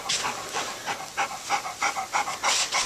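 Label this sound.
dog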